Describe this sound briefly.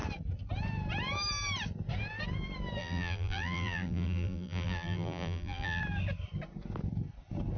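Newborn kittens mewing.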